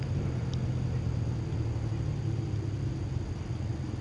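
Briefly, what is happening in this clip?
Lake water lapping the shore under a steady low rumble, with a few faint ticks scattered through it.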